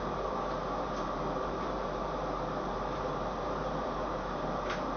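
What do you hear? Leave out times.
Steady hum of a fan running in a small room, with a few light clicks as plastic bidet parts and fittings are handled.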